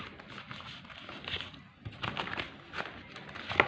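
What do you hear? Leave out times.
Crinkling and rustling of plastic being handled, with irregular clicks and taps.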